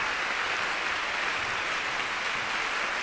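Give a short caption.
Audience applause.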